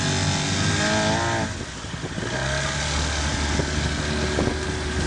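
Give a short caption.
Motorboat engine running steadily at speed.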